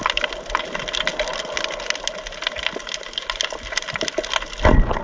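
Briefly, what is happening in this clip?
Dense, steady crackling of many tiny clicks over water noise, the reef crackle of snapping shrimp heard underwater.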